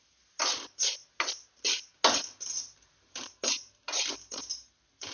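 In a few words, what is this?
ladle stirring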